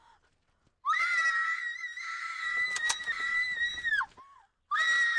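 A person screaming at a high pitch: one long held scream of about three seconds with a sharp click partway through, then a second, shorter scream that drops in pitch as it ends.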